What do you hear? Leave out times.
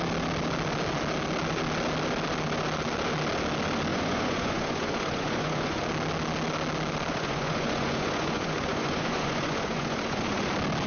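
Quadcopter's electric motors and propellers running steadily in flight, heard through the craft's onboard camera microphone.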